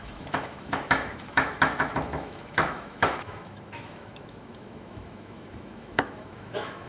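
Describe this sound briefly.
Cashews frying in a deep fryer, the hot oil bubbling and sizzling steadily.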